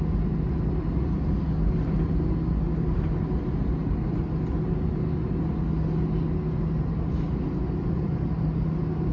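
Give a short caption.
Airbus A321-211 cabin during taxi.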